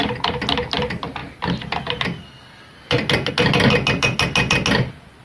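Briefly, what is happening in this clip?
Wire balloon whisk rattling and clicking against the sides of a stainless-steel saucepan while whisking chocolate sauce, in rapid strokes.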